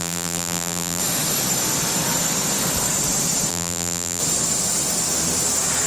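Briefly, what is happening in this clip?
Marine One, a Sikorsky VH-3D Sea King, starting up on the ground.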